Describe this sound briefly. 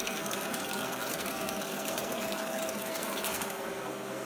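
Water rushing steadily down a small reduction sluice over a Dream Mat mini cell, under the steady hum of a recirculating pump.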